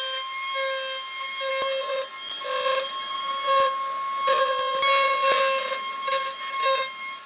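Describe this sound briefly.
Table-mounted router switched on.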